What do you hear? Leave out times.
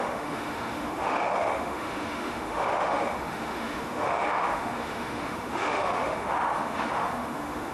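A person blowing up a large latex balloon by mouth.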